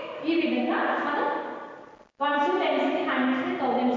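A woman speaking, in a room, with a brief cut to silence about halfway through.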